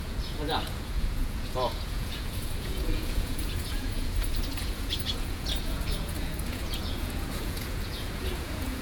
鎮安宮, 壯圍鄉新南村 - In the temple plaza
In the temple plaza, Traffic Sound, Driving a small truck selling produce and live everyday objects
Sony PCM D50+ Soundman OKM II